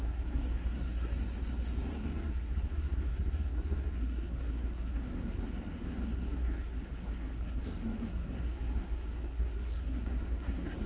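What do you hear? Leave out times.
An engine idling steadily, with faint short bird chirps scattered over it.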